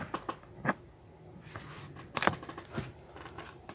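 Scattered light clicks and taps of trading cards being handled and set down on a tabletop, the sharpest about halfway through.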